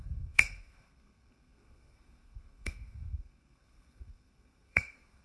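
Three sharp snaps or clicks, evenly spaced about two seconds apart, the first the loudest, over a faint low rumble of a phone being handled.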